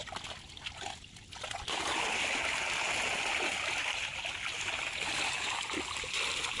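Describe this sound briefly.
Water splashing and sloshing as live fish thrash in a seine net and hands scoop them out. It starts as scattered splashes.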